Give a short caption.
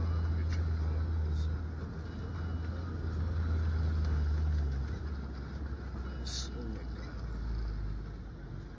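Vehicle engine driving along a dirt track.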